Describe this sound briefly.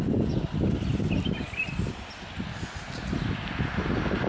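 Wind buffeting the microphone in low, gusty rumbles.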